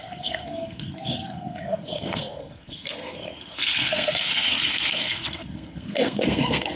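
A bird cooing a few short times, then a hissing rustle for about two seconds and two sharp knocks near the end.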